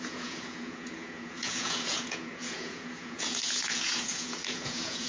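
Cardboard shipping box and its paper packaging being handled: faint, scattered rustles and scrapes, busiest about three to three and a half seconds in.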